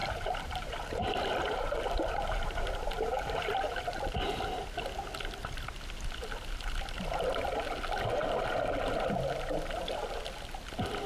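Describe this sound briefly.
Muffled water sounds heard through a GoPro's waterproof housing underwater.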